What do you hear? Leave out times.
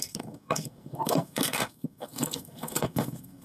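Parts of a rusty cast-iron Sears 3½-inch bench vise being handled and taken apart by hand: irregular metal clinks, knocks and scrapes as the sliding jaw and lead screw are moved and set down and a screwdriver works against the screw.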